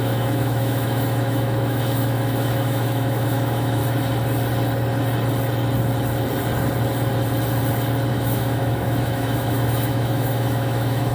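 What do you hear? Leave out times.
Gleaner R55 combine running close up while unloading grain through its auger into a truck: a loud, steady engine and machinery drone.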